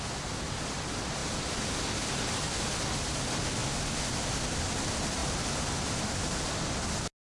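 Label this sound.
noise effect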